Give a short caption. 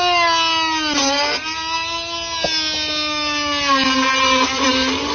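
Small corded handheld power tool cutting through a black plastic fender-flare piece.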